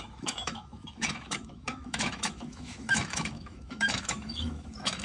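Cast-iron hand water pump being worked by its lever handle, the handle and linkage clanking and squeaking in pairs of strokes about once a second.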